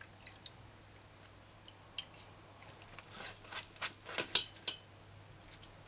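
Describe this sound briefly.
Coconut milk dripping and trickling into a steel pot as a hand squeezes wet shredded coconut pulp in a plastic strainer. The drips and squeezes are faint and come irregularly.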